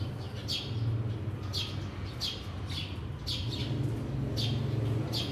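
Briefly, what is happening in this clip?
Sparrows chirping over and over, a steady run of short, sharp chirps with occasional wing flutters as birds fly in. A low, steady rumble runs underneath.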